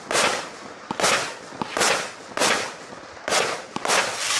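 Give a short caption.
Klasek Fireworks Show 200, a 200-shot 25 mm firework cake, firing in rapid succession.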